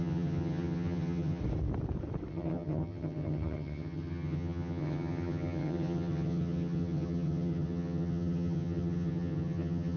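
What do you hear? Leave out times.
Motorboat engine running at a steady pitch, with water and wind rushing past the hull, heard from inside the boat's cabin.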